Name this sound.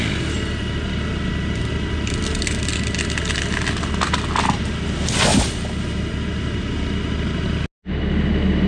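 chainsaw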